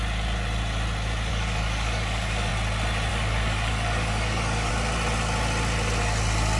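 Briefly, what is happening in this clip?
Bulldozer's diesel engine running steadily with a low, even note.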